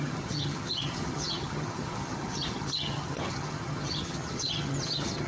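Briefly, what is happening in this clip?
Small birds chirping faintly.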